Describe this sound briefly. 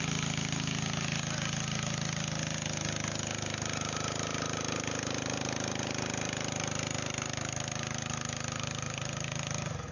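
Garden tractor engine running hard and steady as it pulls a weight-transfer sled along the track.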